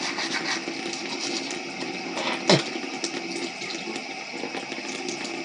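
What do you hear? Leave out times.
Bathroom sink tap running steadily, with a few sharp knocks and clatters as things are handled at the basin.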